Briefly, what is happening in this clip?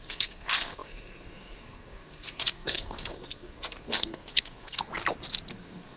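Crunching and cracking of a nut being bitten and chewed, in short sharp crackles.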